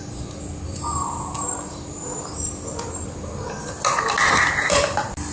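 A brief clatter of kitchenware about four seconds in, a few sharp knocks, over a faint steady background hum.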